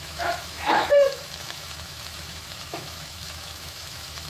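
Blended onion, garlic, ginger and dried-chilli paste being sautéed in oil in a non-stick wok: a steady sizzle, with a few scrapes of a spatula stirring it in the first second or so. The paste is being fried down until it is fragrant and the oil separates.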